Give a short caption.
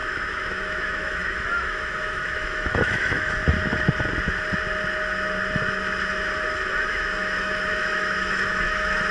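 Vekoma suspended looping roller coaster train being hauled up its chain lift hill: a steady mechanical whine from the lift.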